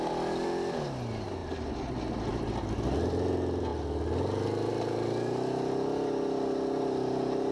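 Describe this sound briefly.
Homemade buggy's 1000cc Honda Gold Wing four-cylinder engine running and revving up and down repeatedly as it is driven.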